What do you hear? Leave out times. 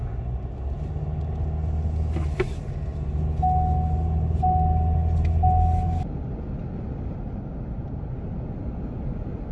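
Pickup camper driving, with engine and road noise heard inside the cab.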